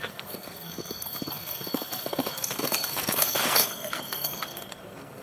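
Hoofbeats of a Chilean horse moving around the arena during the gaits test. They grow louder, peak as the horse passes close a little past two-thirds of the way through, then fade.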